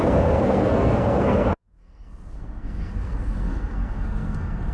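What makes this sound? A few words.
car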